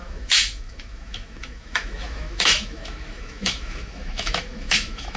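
Plastic snap clips of an HP 15 laptop's display lid popping loose one after another as a thin opening tool is worked along the seam, a series of sharp clicks, four of them loud, with fainter ticks between.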